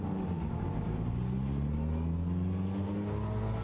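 Race car engine running and slowly rising in pitch over about three seconds, as when a car pulls away or accelerates.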